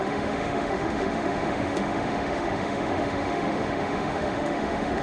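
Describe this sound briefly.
Spicy vegetable juice poured steadily from a bottle into a pan of canned vegetables, over a steady fan hum with a faint low tone.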